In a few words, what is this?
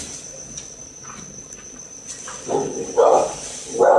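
dog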